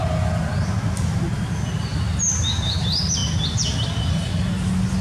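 A quick run of short, high-pitched rising chirps about two and a half seconds in, lasting about a second and a half, over a steady low rumble.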